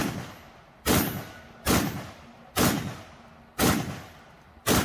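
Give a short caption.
HDM 1050 semi-automatic 12-gauge shotgun fired one-handed in steady succession.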